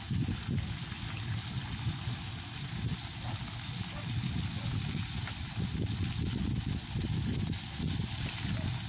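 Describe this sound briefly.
Small mojarra fish frying in a pan of hot oil over a wood fire.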